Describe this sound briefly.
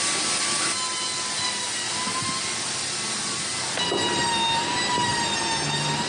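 A high motor whine that wavers up and down in pitch over a steady hiss.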